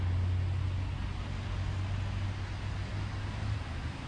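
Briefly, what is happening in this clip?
City road traffic passing close by: vehicle engines rumbling low, with tyre noise hissing on the wet road.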